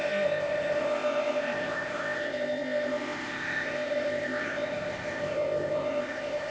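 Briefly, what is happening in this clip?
XQ2165 CNC router's spindle running with a steady whine of several tones over a noisy hiss, cutting a composite panel.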